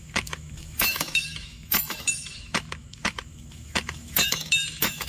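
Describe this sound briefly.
Polarstar Kythera HPA airsoft rifle firing rapid single shots. The sharp pops are mixed with the clinks and short ringing of BBs striking targets and knocking them down.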